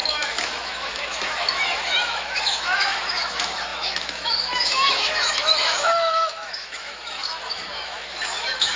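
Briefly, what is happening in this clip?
Basketball game sound in a gym: a ball dribbled on the hardwood court and short sharp impacts and squeaks from play, under shouting voices and crowd noise throughout. A steady low hum runs underneath.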